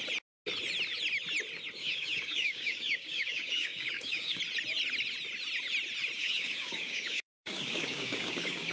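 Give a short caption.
A large flock of young chickens peeping: many high, short, falling chirps overlapping in a continuous chorus. The chorus is broken by four brief silences.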